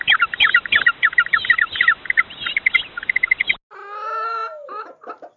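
Rapid high bird chirps, several a second, that cut off suddenly about three and a half seconds in. Chickens clucking and calling follow.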